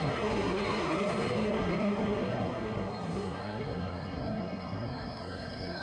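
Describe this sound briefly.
MBTA commuter rail coaches rolling slowly along the platform, their wheels squealing on the rails in several high, steady tones over the rumble.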